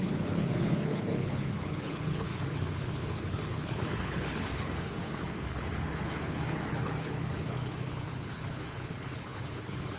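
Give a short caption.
Gas blowtorch burning steadily with a low flame, a continuous roar, heating the diode joints on an alternator rectifier plate for soldering.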